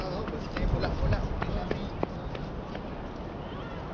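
Wind buffeting the microphone, strongest about a second in, with people's voices and a run of short, sharp clicks.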